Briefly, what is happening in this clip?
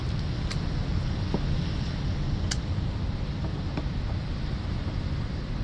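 A few sharp clicks and taps from spiny sea urchin shells being handled and broken open for eating, over a steady low rumble.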